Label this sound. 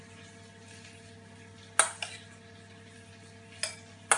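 spoon and bowl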